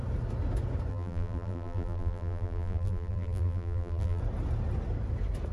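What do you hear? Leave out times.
Farm tractor engine running steadily under way, heard from inside the cab as a loud low drone with rattle.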